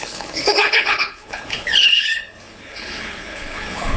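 A toddler laughing and squealing in short bursts, with a higher-pitched squeal about two seconds in, then quieter.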